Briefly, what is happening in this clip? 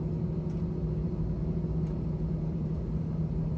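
Airbus A321's CFM56 jet engines at taxi idle, heard inside the cabin as a steady low rumble with a constant hum, while the airliner taxis.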